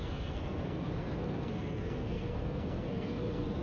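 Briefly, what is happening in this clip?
Sodi rental go-kart engine running flat out around a track, its pitch repeatedly rising and falling as the kart accelerates and slows for corners, with a steady rush of wind and tyre noise.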